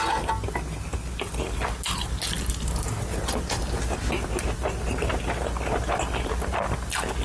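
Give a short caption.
Close-miked crunchy chewing and biting of kimchi.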